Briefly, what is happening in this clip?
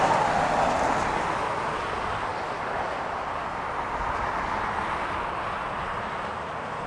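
Lorries and cars passing at speed on a dual carriageway.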